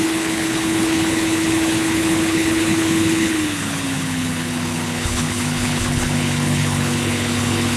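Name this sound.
vacuum cleaner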